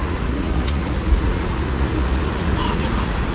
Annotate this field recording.
Dźwięki nagrano podczas pikniku zrealizowanego przez Instytut Kultury Miejskiej. Nagrania dokonano z wykorzystaniem mikrofonów kontaktowych.